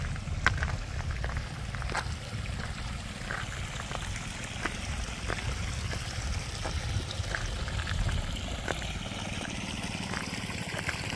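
Water trickling and running, with scattered light clicks over a low rumble that eases near the end.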